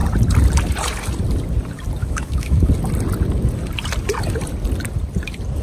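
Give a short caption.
Water splashing and trickling as a fishing net is pulled up by hand out of the water beside a floating plastic-barrel raft, with scattered small splashes and clicks over a steady low rumble.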